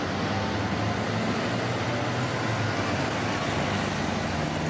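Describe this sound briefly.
An articulated tram passing along street track: rolling noise over a steady low motor hum, mixed with car traffic.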